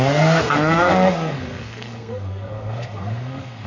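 Fiat Seicento rally car accelerating hard past at close range, its engine note climbing through a gear change. It is loudest about a second in, then fades away within two seconds.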